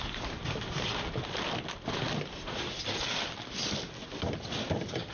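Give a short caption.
Construction handling noise: irregular knocks, taps and rustling as foam ICF blocks and rebar are worked into place.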